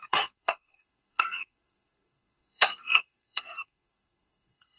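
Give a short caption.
Brittle, glassy crunches of fried banana-leaf chips being chewed: about twenty short sharp cracks in irregular clusters.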